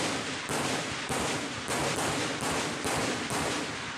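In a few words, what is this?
fireworks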